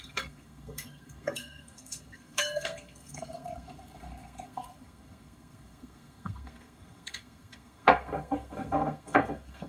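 Beer poured from a bottle into a glass: a faint trickle and splash with small clicks of glass. Near the end there is a louder cluster of knocks and rubs as the glass is handled on the table.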